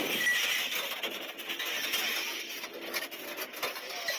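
Steel-hoop rollover simulator, a car shell mounted in a large steel ring, rolling over concrete, with rattling and scraping and a run of small clicks.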